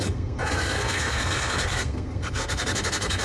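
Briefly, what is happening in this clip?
180-grit sandpaper rubbed by hand over a styrene plastic model part in quick back-and-forth strokes, a steady scratchy sanding sound with several brief pauses. It is smoothing the rough surface left after raised detail was ground flat with a rotary tool.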